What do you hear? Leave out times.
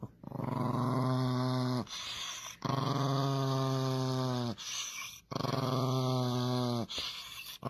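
Small Chihuahua-type dog growling in long, steady, drawn-out stretches.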